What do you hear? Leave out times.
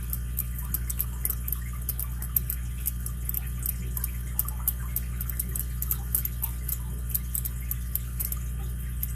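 Steel lock pick working the pin stack inside a solid-brass Hercules 800 pin-tumbler padlock.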